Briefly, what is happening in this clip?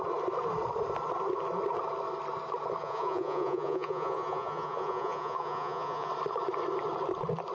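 Muffled underwater sound picked up by a submerged camera: a steady droning hum with water noise and a few light knocks.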